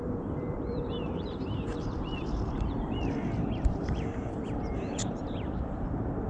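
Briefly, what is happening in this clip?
Small birds chirping.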